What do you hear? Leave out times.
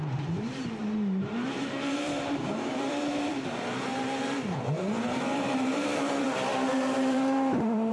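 Škoda rally car's engine revving hard at full throttle on a gravel stage, its pitch dropping and climbing again over and over through gear changes and lifts for corners.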